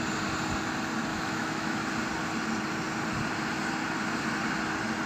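A boat's engine running steadily, a constant even drone.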